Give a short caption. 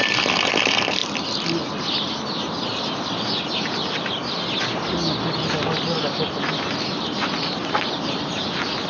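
Water running from a tap and splashing onto the ground, a steady hiss.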